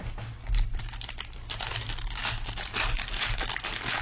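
Plastic wrapper of a hockey trading-card pack being torn open and crinkled by hand: a run of short crackling rustles.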